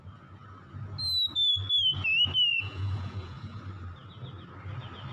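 Oriental magpie-robin singing: a loud, clear whistled phrase about half a second in that slides down in pitch and wavers at its end, followed by fainter quick, chattering notes.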